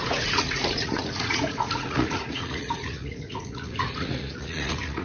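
Wet mop being dunked and worked in a bucket of water, with water sloshing and splashing and many small wet clicks.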